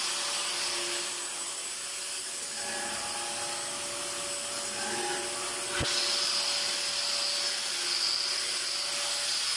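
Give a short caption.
Aerosol spray-paint can hissing in long steady bursts as paint is sprayed onto a steel table frame.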